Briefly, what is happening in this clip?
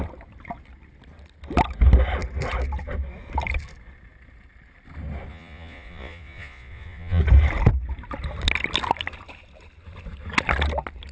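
Water splashing and gurgling around a topwater popper lure that carries the camera, in four surges as the lure is popped through the surface.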